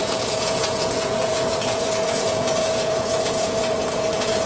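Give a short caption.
Short electric arc from a Zeller 480 aluminium-silicon stick electrode welding aluminium, crackling steadily.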